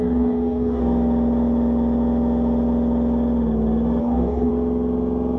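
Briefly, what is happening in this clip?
Pickup truck engine in a burnout, revved up and down repeatedly.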